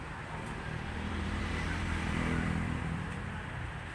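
A motor vehicle engine passing nearby: a low hum that grows louder over the first two seconds or so and then fades away.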